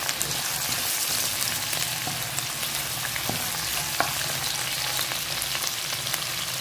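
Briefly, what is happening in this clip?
Pork, garlic, onion and tomato sizzling in hot oil in a nonstick wok.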